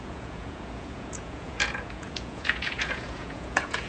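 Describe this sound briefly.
Crokinole discs flicked on a wooden board, clacking against other discs and the pegs: a handful of short sharp clicks.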